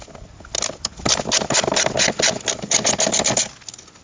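Socket ratchet clicking rapidly, about six or seven clicks a second for some three seconds, as it backs out the bolt holding the fuel filter's clamp bracket, then one more click near the end.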